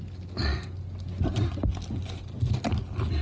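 Plastic shrink-wrap on a CD case crackling and tearing as it is picked at, in a few short spells with light taps.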